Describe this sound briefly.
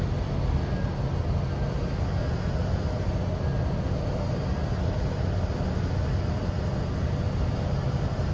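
Steady low drone of a coach bus's engine and road noise at cruising speed, heard inside the driver's cab.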